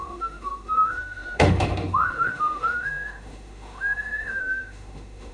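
A person whistling a tune in short phrases of stepping, gliding notes, with a loud thump about one and a half seconds in.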